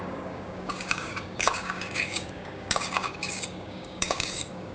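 A metal spoon scraping and knocking against a small steel bowl as green paan paste is scraped out into a glass bowl of cream: a run of short clinks and scrapes.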